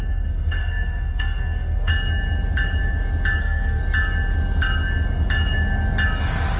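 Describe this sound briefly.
Freight train with diesel locomotives rolling past at close range, a steady heavy rumble from the engines and cars.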